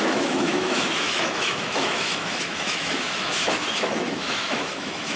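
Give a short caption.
Freight wagons rolling past close by: a steady rumble of steel wheels on rail with scattered sharp clicks as the wheels pass over rail joints and points.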